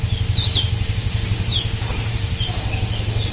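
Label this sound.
rooster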